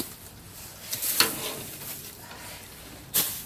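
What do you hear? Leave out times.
Rummaging in a dumpster: loose plastic bags rustling and crinkling, with many scattered knocks and thumps as cardboard boxes and packaged snacks are shifted and dragged around with a rake.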